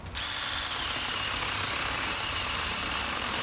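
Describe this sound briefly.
O-CONN 24V mini cordless chainsaw with a 4-inch bar cutting dead dogwood branches, running in four trigger bursts with short pauses between them.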